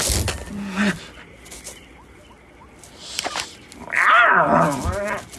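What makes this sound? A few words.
cat vocalization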